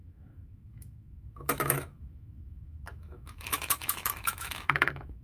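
Dice for a tabletop baseball game being shaken and rolled onto a hard surface. A short clatter comes about two seconds in, then a longer run of rapid clicks and rattles lasting about a second and a half.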